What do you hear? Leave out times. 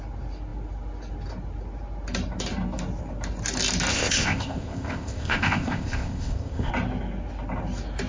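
Hand-handling noises as a nylon cable tie is threaded through a plastic conduit spacer and pulled tight around copper pipes: irregular clicks, rustles and knocks, with the tie's ratchet zipping as it tightens.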